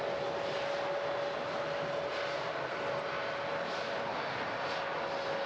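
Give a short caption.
Jet engines of a Boeing 787-8 Dreamliner on the runway, a loud steady rush.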